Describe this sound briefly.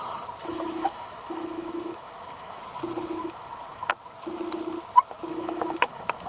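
Underwater sound picked up by a scuba diver's camera.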